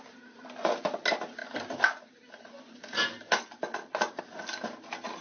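Plastic housing of a National juicer-blender being pried open with a screwdriver along its seam: irregular clicks, knocks and scrapes of plastic as the bottom cover is worked loose.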